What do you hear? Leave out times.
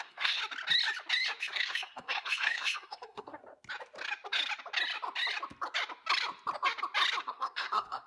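Chukar partridge calling.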